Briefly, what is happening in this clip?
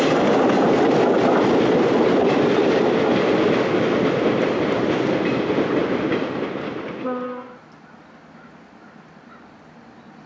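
Diesel passenger train of stainless-steel cars approaching and passing close by: a steady engine drone and clicks of wheels over rail joints build into a loud rush of wheels on rail as the cars go by. It fades.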